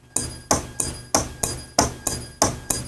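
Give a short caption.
Relay modules clicking as they switch the light strands.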